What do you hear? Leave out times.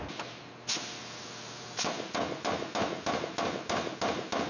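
Pneumatic rivet gun driving rivets into aluminium aircraft skin: one sharp metallic strike.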